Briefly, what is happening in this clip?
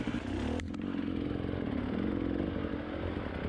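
KTM 300 EXC two-stroke enduro motorcycle engine running under load while ridden off-road.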